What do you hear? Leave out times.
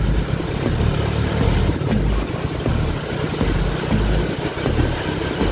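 Engine running and road noise from aboard a moving payong-payong, a motorcycle-based passenger cab, steady with an uneven low rumble.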